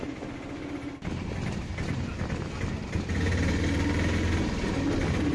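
An engine running steadily, getting louder about three seconds in.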